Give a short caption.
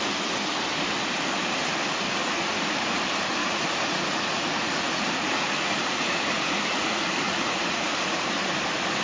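Waterfall rushing steadily into a mountain stream.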